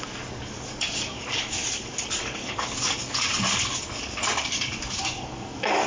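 Oil crackling in a frying pan on a gas burner as bread slices fry, in short irregular spits. About five and a half seconds in, a louder knock as the pan is handled.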